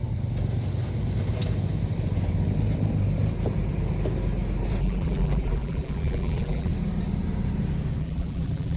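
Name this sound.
bulldozer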